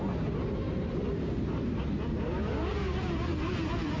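Many motorcycle engines, mostly sport bikes, idling and revving together in a dense, steady rumble, with pitches rising and falling as riders blip their throttles.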